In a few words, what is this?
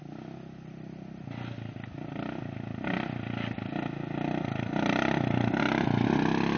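ATV engine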